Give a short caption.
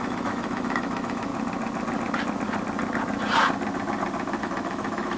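Small brass model steam engine running fast with a rapid, even beat.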